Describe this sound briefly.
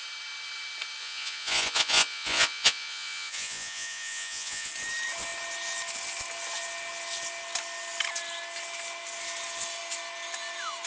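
A few knocks as aluminum stock is set and clamped on a jig.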